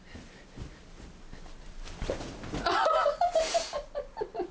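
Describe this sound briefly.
A person laughing in short breathy bursts over close rustling of a bedsheet against the microphone.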